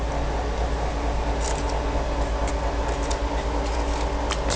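A steady low hum from a fan or mains-powered bench equipment, with faint rustling and small clicks of hands handling parts on a workbench. The handling noise grows busier near the end.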